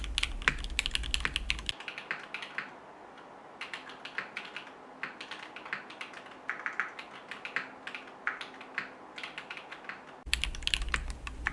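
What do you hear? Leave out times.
Iron 165 custom mechanical keyboard, with a polycarbonate and brass case, aluminium plate, Zaku switches and GMK keycaps, being typed on continuously as a rapid stream of keystroke clacks.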